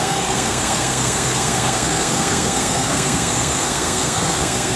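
Steady aircraft noise on an airport ramp: a constant rumble with a low hum and a thin, unchanging whine.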